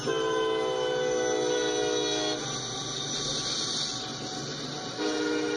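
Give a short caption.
CSX SD40-3 diesel locomotive sounding its multi-note horn as it passes.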